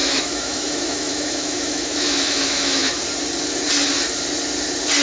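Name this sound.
wire wheel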